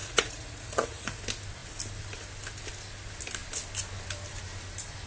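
Hands working at a taped cardboard parcel: scattered scratches, taps and clicks of a knife and fingers on the packing tape and box, over a steady low hum.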